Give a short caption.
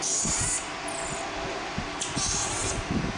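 A baby monkey's repeated high-pitched squeaks and chirps, some sliding down in pitch, over rustling and handling noise.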